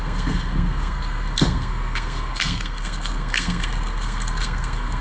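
Dry bark being pried and snapped off a walnut log by hand: three sharp cracks about a second apart, the middle one loudest, with lighter crackling between them, over a steady low hum.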